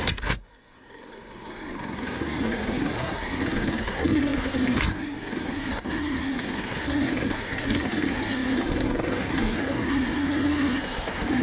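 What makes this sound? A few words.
dirt bike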